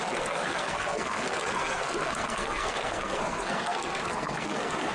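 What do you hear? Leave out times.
Creek water flowing steadily, an even rushing hiss with faint small splashes and trickles.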